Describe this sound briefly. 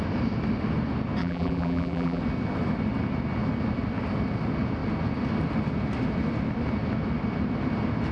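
Shinkansen bullet train running at speed, heard from inside the passenger cabin.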